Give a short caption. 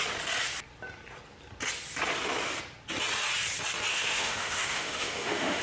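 Aerosol can of brake cleaner spraying onto a new steel brake rotor to strip its anti-rust coating. It hisses in four bursts with short pauses between them.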